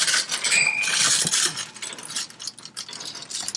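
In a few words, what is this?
fabric rustling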